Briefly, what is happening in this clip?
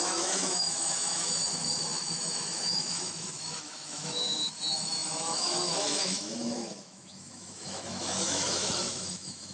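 FY450 clone quadcopter flying on its Hobby King 2210N 1000 kV motors with APC 9x4.7 props.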